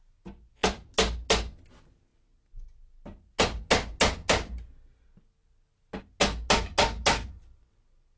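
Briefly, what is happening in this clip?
Wooden mallet striking a solid oak chair seat to knock it loose from the back spindles and take the chair apart. The blows come as sharp knocks in quick bursts of three to five.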